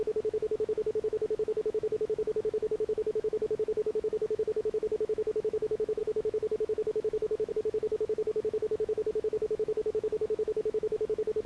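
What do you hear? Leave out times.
Isochronic tone: a single pure tone of about 432 Hz pulsing on and off rapidly and evenly, with no other sound behind it.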